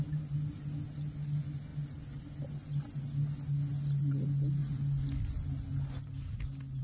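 Insects buzzing in a steady high-pitched drone, a little louder from about halfway through. Underneath it there is a low, unsteady hum, and a low rumble near the end.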